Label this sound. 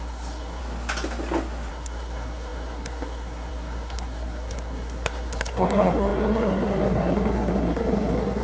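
patient lift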